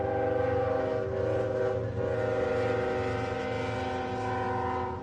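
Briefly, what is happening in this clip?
CSX freight train's air horn sounding a series of long multi-tone blasts as the locomotives pass through a grade crossing. Under the horn runs the steady rumble of the diesel locomotives and the cars rolling over the rails.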